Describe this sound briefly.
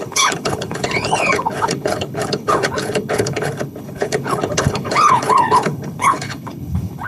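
Aerosol spray paint hissing, with two longer loud bursts. It cuts off suddenly and gives way to rapid metallic clicking and scraping as a handmade sprocket crank turns a car's scissor jack.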